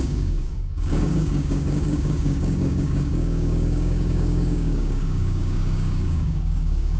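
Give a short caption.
A 1978 Volkswagen bus's air-cooled flat-four on a cold start after sitting a week.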